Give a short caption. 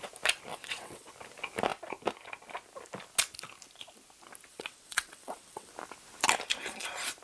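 Close-miked biting and chewing of sauce-glazed Korean fried chicken drumsticks (yangnyeom chicken), the coating crunching, with many irregular sharp clicks and a few louder bites.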